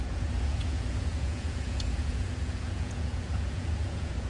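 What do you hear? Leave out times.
Steady low background rumble with a few faint light clicks.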